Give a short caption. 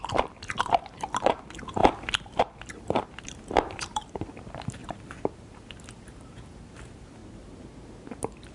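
Close-miked chewing of raw spoon worm (gaebul), with a rapid run of wet, crunchy clicks and smacks.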